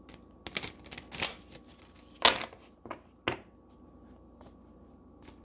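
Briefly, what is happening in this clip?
Tarot cards shuffled by hand.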